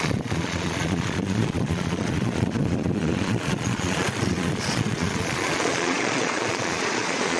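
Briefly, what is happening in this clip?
Steady rushing of water flowing through a shallow rice-paddy channel into a mesh tube fish trap, with wind buffeting the microphone.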